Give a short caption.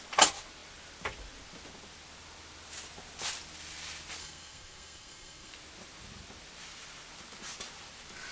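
Handling noise as clothing and stored items are sorted: a few sharp knocks and clatters.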